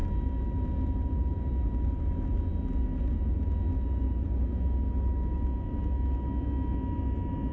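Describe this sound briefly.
Airbus A321neo jet engines heard from inside the cabin, running steadily at low thrust before takeoff power: a deep rumble with a constant high whine.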